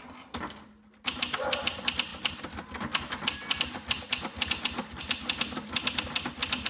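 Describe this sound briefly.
A 1971 Sears Newport manual portable typewriter, built by Messa, being typed on in quick runs of keystrokes, the typebars clacking one after another.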